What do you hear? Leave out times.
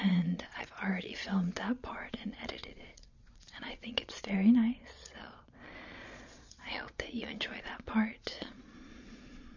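Only speech: a woman speaking softly, half-whispered, close to the microphone.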